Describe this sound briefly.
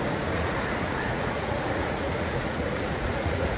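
Steady wash of splashing water from water polo players swimming and churning in the pool, with faint distant shouts now and then.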